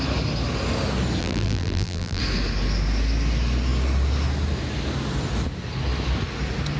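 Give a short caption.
Street traffic passing close by, with a truck going past.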